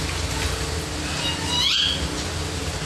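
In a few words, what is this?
animal call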